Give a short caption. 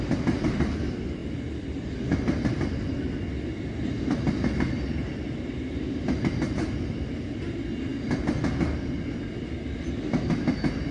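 Double-stacked container wagons of a freight train rolling past at close range.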